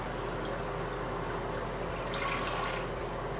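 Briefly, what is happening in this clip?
Toilet flushing, water rushing and swirling as it carries a wad of toilet paper down the drain.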